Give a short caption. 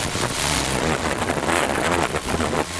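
Side-by-side utility vehicle's engine running steadily as it drives through water, with water splashing around the wheels and wind buffeting the microphone.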